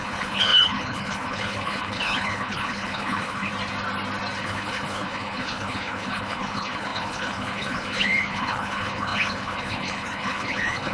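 Young kittens giving a few short, high squeaks now and then as they play-bite each other, over a steady low hum.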